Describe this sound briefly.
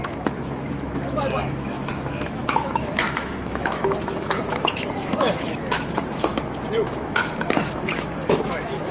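Pickleball paddles striking a hard plastic ball: irregular sharp pops throughout, over voices talking in the background.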